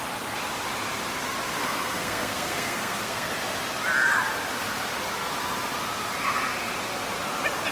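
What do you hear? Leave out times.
Steady rush of churning water in an indoor water park's lazy river, with scattered distant voices of children and adults over it.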